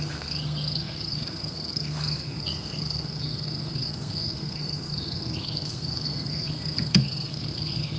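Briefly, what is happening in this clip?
Field crickets singing: a high, evenly pulsing chirp that goes on without a break, over a faint low hum.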